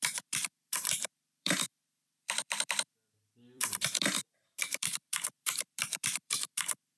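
Typing on a computer keyboard: separate key clicks in short runs, broken by pauses of about half a second, as a line of code is typed in.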